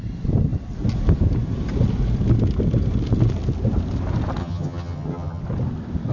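Strong gusty wind buffeting the microphone over the rumble of a car, with irregular knocks and bumps from the camera being handled as it is carried into the vehicle.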